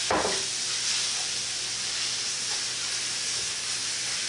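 Ground beef frying in a pot as pasta sauce goes in, making a steady hiss of sizzling and steam. A short thud comes about a third of a second in.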